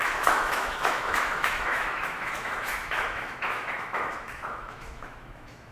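Congregation applauding, a dense patter of hand claps that thins out and fades over the last couple of seconds.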